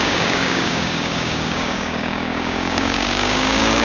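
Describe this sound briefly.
Yamaha YZ450F's single-cylinder four-stroke engine, heard from a camera mounted on the bike.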